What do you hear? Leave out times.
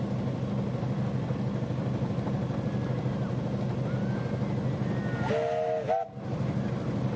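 Typhoon, a 15-inch-gauge 4-6-2 steam locomotive, working a passenger train away under steam: a steady, fast chuffing exhaust with the carriages rolling along the rails behind.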